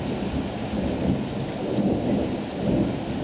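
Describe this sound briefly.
Thunder rolling in a long continuous rumble over steady rain.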